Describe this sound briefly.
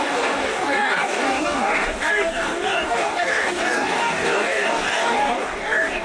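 A large crowd of many voices talking and calling out over one another at once, a loud, unbroken din with no single voice standing out.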